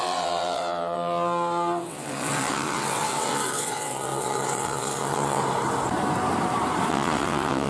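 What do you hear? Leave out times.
Buses passing on a highway, sounding loud multi-tone air horns in several long held blasts over engine and traffic noise. The sound cuts abruptly between blasts.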